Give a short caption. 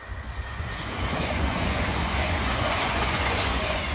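A CrossCountry Voyager diesel multiple unit passing at speed without stopping.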